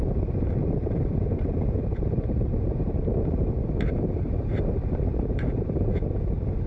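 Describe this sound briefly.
Motorcycle riding at low speed: steady wind noise on the microphone mixed with the bike's engine running.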